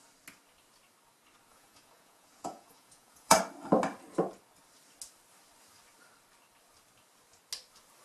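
Glass kitchenware knocking on a wooden board as boiled potato slices are laid into a glass baking dish: a light knock about two and a half seconds in, a quick run of four louder knocks and clinks a second later, and a single tap near the end.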